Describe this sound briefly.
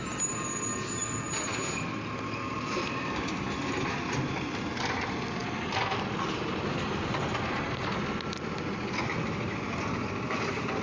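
Automated side-loader recycling truck working the curb.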